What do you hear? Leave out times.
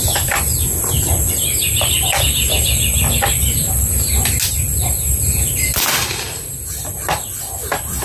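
Roosters crowing in the background, with many scattered small clicks.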